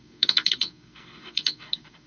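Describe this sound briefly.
Computer keyboard keystrokes and mouse clicks.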